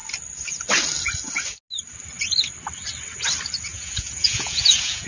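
Steady high-pitched drone of insects with short bird chirps over it, and a brief burst of noise about a second in. The sound cuts out completely for a moment just under two seconds in.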